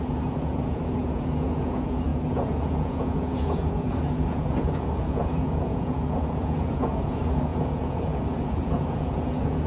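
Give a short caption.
Siemens C651 MRT train running, heard from inside the passenger car: a steady rumble of wheels and running gear with a constant hum.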